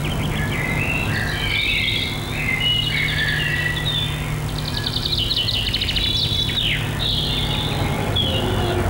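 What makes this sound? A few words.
birds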